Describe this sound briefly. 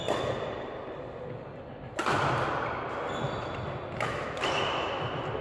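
Badminton doubles rally: several sharp racket hits on the shuttlecock.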